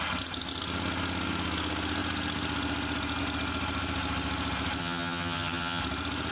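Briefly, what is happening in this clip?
A 24 hp Honda V-twin engine, converted into an EZGO ST 480 golf cart, running through a custom exhaust on its first run.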